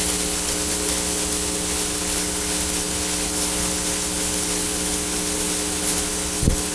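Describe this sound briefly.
Steady electrical hum and hiss from an analog videotape playing a blank stretch.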